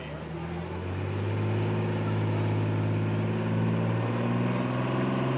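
Pulling semi truck's big diesel engine running under throttle at the start line, getting louder over the first two seconds and then holding a steady note.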